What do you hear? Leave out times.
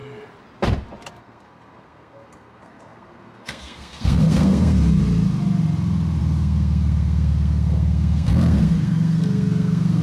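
A thump.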